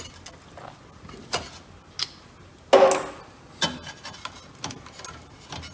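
Light clicks and taps of hands working inside a vintage vacuum-tube television chassis, with a louder knock about two and a half seconds in as a glass tube is pulled from its socket; wiring near the flyback is then handled.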